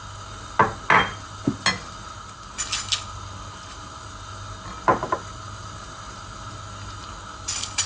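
Kitchen dishes and utensils knocking and clinking against each other several times, with two brief high rustling sounds in between.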